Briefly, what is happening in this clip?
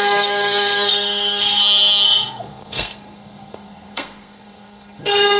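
CNC boring machine spindle turning an end mill at about 6000 rpm, plunging into hardwood to cut slots for piano moulding.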